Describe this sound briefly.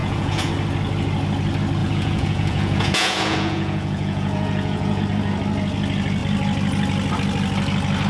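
A 2014 Dodge Challenger R/T's 5.7 HEMI V8 running at idle on its stock exhaust, with a steady low hum.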